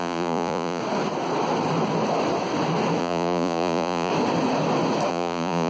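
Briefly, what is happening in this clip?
Heavy rain pouring down in a steady roar while an electric local train runs through the station at speed.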